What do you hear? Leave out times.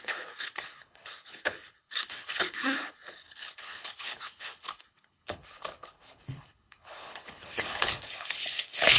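Close-miked paper and stationery handling: paper scraping, rubbing and crackling in bursts of fine scratchy noise, with short pauses between them.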